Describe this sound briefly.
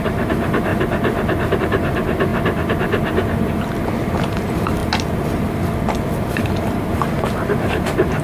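Welsh corgi panting rapidly and steadily with its mouth open, a sign of warmth that the owner puts down to its thick, shaggy coat.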